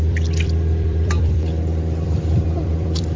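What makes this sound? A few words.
motor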